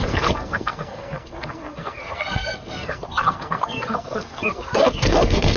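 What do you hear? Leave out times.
A mixed flock of chickens and ducks calling: clucking.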